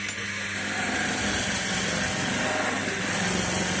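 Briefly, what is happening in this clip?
Skew chisel cutting a spinning wooden walking-stick blank on a wood lathe, over the lathe's steady motor hum.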